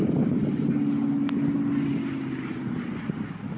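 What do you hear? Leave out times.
2000 Ford SVT Lightning's supercharged 5.4-litre V8 revving hard while the pickup spins donuts in the snow on its rear wheels.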